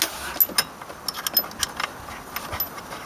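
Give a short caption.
Metal clinks and jangles of hand tools: a breaker bar, socket and holding wrench worked on a snowmobile's primary drive clutch bolt.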